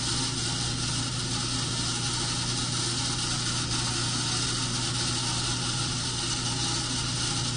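Top-load washing machine filling: a loud, steady hiss of water rushing in through the fill lines, with a low hum beneath. It is the strange noise that the owner puts down to the water lines.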